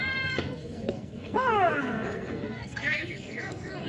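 High-pitched, drawn-out shouts and cheers, several calls in a row, with a single sharp pop about a second in, typical of a softball pitch smacking into the catcher's mitt.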